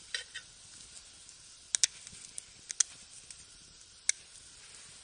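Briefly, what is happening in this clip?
Small wood fire crackling in a metal pan, with sharp pops scattered throughout.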